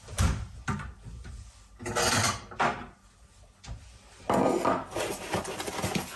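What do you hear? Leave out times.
Kitchen handling sounds: a run of separate clinks, knocks and taps, with a stretch of rustling packaging part way through, as a butter pack is handled, a paper-pulp egg carton is opened and eggs are tapped on a bowl and cracked into it.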